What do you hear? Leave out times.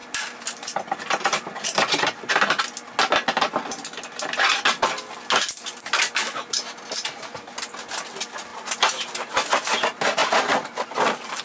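Thin wood wall paneling being pried and torn off a wall: a continuous, rapid clatter of cracks, snaps and knocks.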